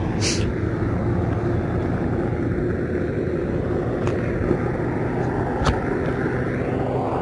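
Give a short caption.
Pickup truck driving along a highway, heard from inside the cab: a steady engine and tyre rumble with a few faint clicks.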